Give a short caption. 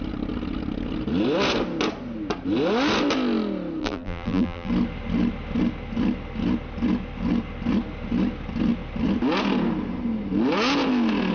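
Lamborghini Huracán drift car's V10 being free-revved.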